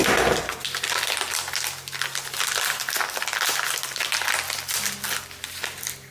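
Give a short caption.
Thin plastic parts bags crinkling and rustling in quick, irregular crackles as gloved hands rummage through them and open one.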